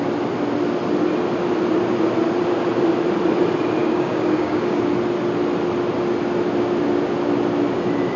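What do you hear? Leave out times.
Steady drone of an underground railway station with a train standing down the track.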